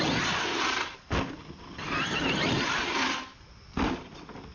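Arrma Outcast 8S RC stunt truck's electric motor and drivetrain whining in bursts of throttle as it tears over grass and dirt, with a heavy landing thump about one and a half seconds in. A short lull near the end, then the throttle comes on again.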